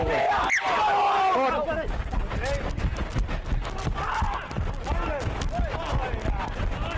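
Rugby players shouting short calls to one another across the field, over a steady low rumble, with one sharp crack about half a second in.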